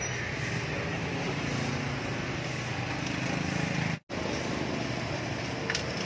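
Street traffic noise: motorbikes and cars running past, with a low engine hum that swells and fades. The sound drops out briefly about three and a half seconds in, and a couple of light clicks come near the end.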